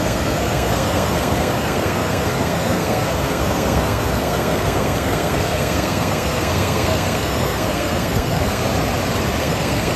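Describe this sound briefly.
Floodwater from an overflowing bayou rushing past in a steady, unbroken noise.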